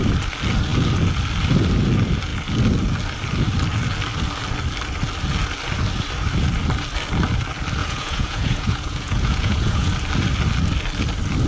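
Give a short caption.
Mountain bike rolling along a dirt trail, its tyres hissing on the gravel, under heavy wind rumble on the microphone that comes in irregular low surges.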